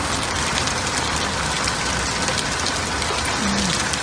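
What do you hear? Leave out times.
Steady rain falling, with scattered drops ticking close by.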